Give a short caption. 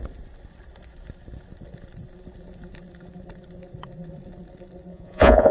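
Underwater ambience with faint crackling.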